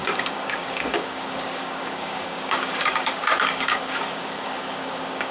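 A spatula knocking and scraping against the side of a plastic bucket of soap batter: a few light clicks about half a second to a second in, then a quick cluster of knocks around two and a half to three and a half seconds in.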